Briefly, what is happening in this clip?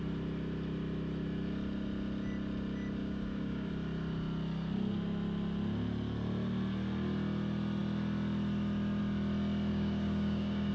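Firman W2000i inverter generator's engine running under the load of a 1500-watt space heater.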